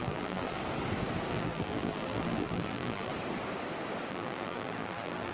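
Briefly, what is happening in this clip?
Pacific surf washing up a flat sand beach: a steady rush of breaking waves and shallow swash running in over the sand.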